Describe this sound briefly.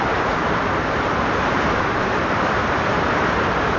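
Steady rush of a waterfall and churning white water, an even noise with no change.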